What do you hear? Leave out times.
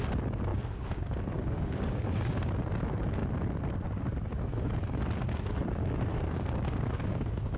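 Kawasaki Versys 650's parallel-twin engine running steadily under way, with heavy wind buffeting on the microphone.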